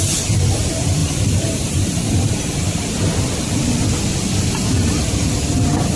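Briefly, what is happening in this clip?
Automatic facial tissue production line running: a steady mechanical hum and rumble of the machinery.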